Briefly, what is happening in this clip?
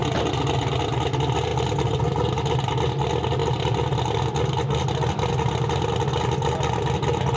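Twin-turbo LSX V8 engine of a drag-race Chevy Silverado idling steadily, with muffled voices under it.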